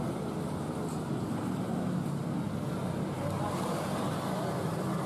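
Steady motor-vehicle and road noise: a constant low hum under an even hiss, with faint voices in the background.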